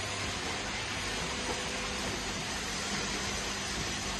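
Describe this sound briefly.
Automatic plastic vial filling and capping machine running with a steady mechanical hum and whir.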